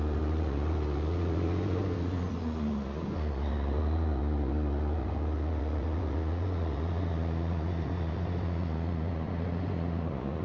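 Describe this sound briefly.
1984 Peterbilt 362 cabover's straight-stacked Caterpillar diesel engine running steadily while the truck travels at highway speed.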